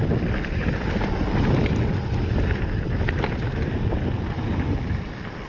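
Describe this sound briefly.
Mountain bike descending fast on a dirt trail: wind buffeting the action-camera microphone over the rumble of tyres on dirt, with scattered clicks and rattles from the bike over bumps.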